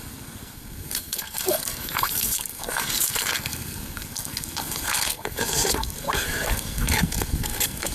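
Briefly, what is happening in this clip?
Hands splashing and sloshing in shallow muddy water, groping for fish, in many short irregular splashes. A steady low rumble of wind on the microphone runs underneath.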